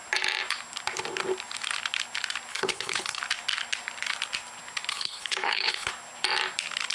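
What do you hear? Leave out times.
Plastic Rubik's cube pieces clicking and clattering as the cube's layers are turned and pieces are popped out and set down on a hard tabletop. Irregular sharp clicks.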